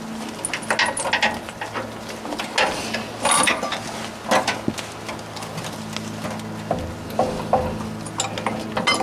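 Irregular metallic clicks and clanks from the hand-cranked cable winch of a homemade bumper dolly as it is cranked.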